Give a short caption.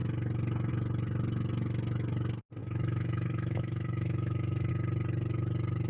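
Engine of a motorized outrigger boat (bangka) running steadily at cruising speed, heard loud from on board.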